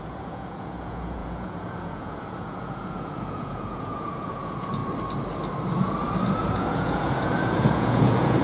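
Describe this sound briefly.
ScotRail Class 153 diesel railcar, coupled to a further Sprinter unit, approaching and running past along the platform.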